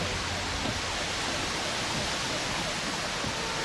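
Heavy storm rain drumming steadily on a car's roof and windows, heard from inside the cabin.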